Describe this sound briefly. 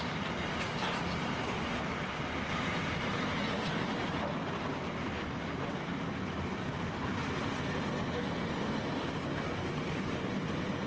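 Container freight wagons rolling slowly past on steel rails: a steady rumble of wheels on track with occasional faint clicks.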